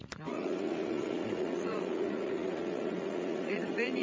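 Two sharp clicks, then about half a second in a CNC oscillating-knife cutting machine starts up with a loud, steady mechanical hum that keeps running.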